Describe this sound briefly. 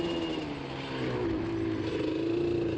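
Yamaha Banshee ATV's twin-cylinder two-stroke engine running under way, its pitch rising and falling with the throttle.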